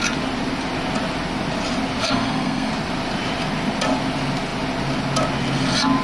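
Hobby knife blade cutting and shaving plastic at the rear fork end of a Xiaomi M365 scooter frame: faint, scattered scraping clicks, about six in all, the loudest about two seconds in.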